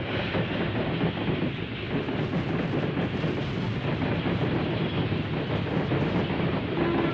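Steam locomotive hauling a freight train past: a steady, dense rush of exhaust and rolling wheel noise.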